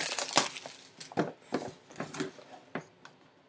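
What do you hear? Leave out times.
A cardboard collectible box being opened and handled by hand, with its inner cardboard tray and a plastic-wrapped baseball pulled out.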